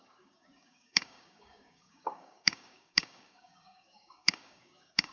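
Computer mouse button clicking: five short, sharp clicks at uneven intervals, about half a second to a second and a half apart.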